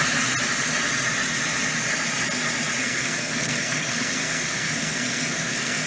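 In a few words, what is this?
fuel spray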